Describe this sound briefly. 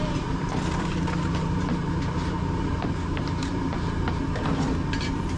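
Street-stall noise.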